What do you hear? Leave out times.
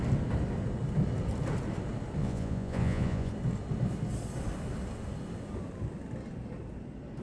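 New York City subway C train heard from inside the front car as it pulls out of a station and runs through the tunnel.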